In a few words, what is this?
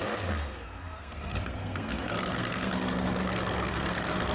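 monster truck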